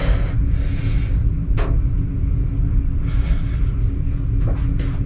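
Steady low rumble of room tone with a person's soft breaths, and a single sharp click about one and a half seconds in.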